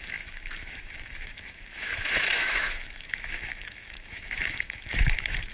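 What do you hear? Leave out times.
Skis sliding through fresh snow: a hiss that swells and fades again and again, with sharp scrapes and clatters scattered through it.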